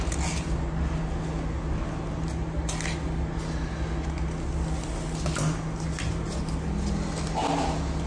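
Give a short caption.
Scissors cutting thin craft paper in a few separate snips, over a steady low hum.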